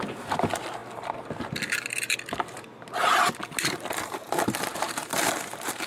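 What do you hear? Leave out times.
Foil trading-card pack wrappers and a cardboard hobby box being handled: irregular crinkling, scraping and tearing as a pack is pulled out of the box and ripped open.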